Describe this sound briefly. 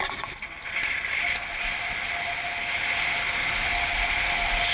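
Subaru car driving on a dirt road, heard from a camera mounted outside the car.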